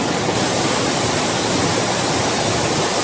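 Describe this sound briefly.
Multi-tiered waterfall pouring over rock ledges into a pool: a steady, unbroken rush of falling water.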